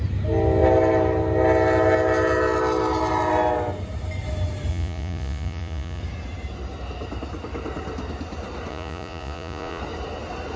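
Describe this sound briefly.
Amtrak Auto Train's locomotive air horn sounding six chord blasts for the grade crossing.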